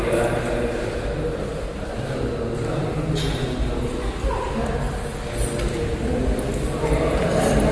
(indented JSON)
{
  "title": "Sri-Kamadschi-Ampal-Tempel, Hamm-Uentrop, Germany - Hindu temple ambience",
  "date": "2022-06-04 13:40:00",
  "description": "We enter the temple through a small room where visitors are asked to please leave their shoes and all leather ware since it means insult to the goddess. Visitors may also wash their hands here. Inside the temple believers walk from shrine to shrine and in prayers many times around one shrine. Some families sit one the ground waiting patiently with their offerings of fruits and flowers for a priest to attend to them. The temple observes a lunch break; so we leave the temple with all other visitors and the doors are locked behind us.\n“When it was completed and inaugurated on 7 July 2002, the Sri Kamadchi Ampal Temple in the city of Hamm (Westphalia) was the largest Dravida temple in Europe and the second largest Hindu temple in Europe after the Neasden Temple in London, which was built in the North Indian Nagara style. It is the only temple of the goddess Kamakshi outside India or South Asia.”",
  "latitude": "51.69",
  "longitude": "7.95",
  "altitude": "65",
  "timezone": "Europe/Berlin"
}